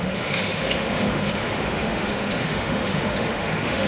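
A few faint, light metallic clicks and small scrapes as the adjusting screw of a pair of mole grips (locking pliers) is turned by hand, over a steady low hiss.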